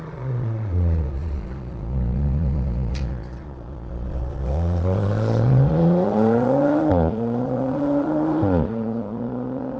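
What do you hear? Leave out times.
Audi RS5 Competition Plus twin-turbo V6 exhaust pulling through the gears, its note climbing and dropping back at each upshift.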